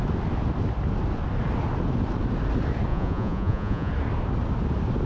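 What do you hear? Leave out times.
Steady wind noise buffeting the microphone of a camera on a moving vehicle, with road noise underneath.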